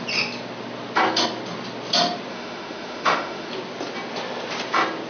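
Scattered sharp clicks and taps, about six at irregular intervals, from hands and tools working on the wiring of a boiler circulating pump.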